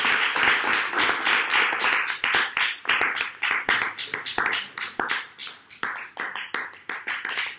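Audience clapping, dense at first and thinning to scattered separate claps over the last few seconds.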